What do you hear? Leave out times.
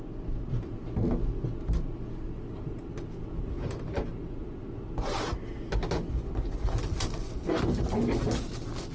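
Hands handling trading card boxes and packs on a table, with scattered knocks and clicks.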